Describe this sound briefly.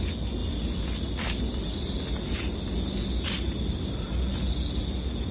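Crickets and other night insects calling in a steady, unbroken chorus.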